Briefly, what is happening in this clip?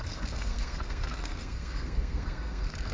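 Steady heavy rumble and buffeting of wind on a helmet- or bike-mounted GoPro's microphone during a downhill mountain-bike run, with the bike's rattle and tyre noise on a wet, muddy trail.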